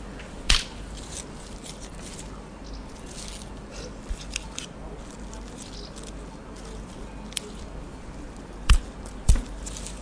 Klöpfblumen auf Handrücken, typische Alpblume
Chlöpfblueme zum verchlöpfe uf dr Alp im Wallis.